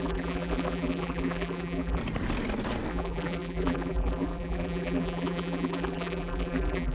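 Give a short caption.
Whyte G-170 mountain bike riding down a dirt trail: rushing wind on the action camera's microphone mixed with tyre roll and rattling knocks from the bike over bumps.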